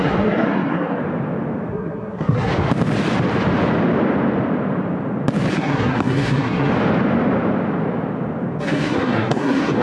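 Aerial firework shells bursting in quick succession: six sharp bangs in three close pairs, about three seconds apart, each trailing off in a long rumble.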